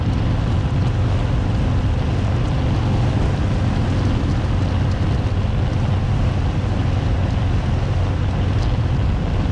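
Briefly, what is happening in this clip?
2018 Harley-Davidson Fat Bob's Milwaukee-Eight V-twin engine running steadily under way, with wind noise over a handlebar-mounted GoPro microphone.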